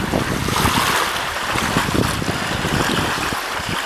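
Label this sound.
lake waves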